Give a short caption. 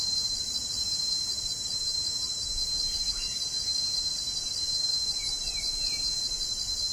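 Steady high insect chorus running throughout, the loudest sound, with scattered bird calls over it.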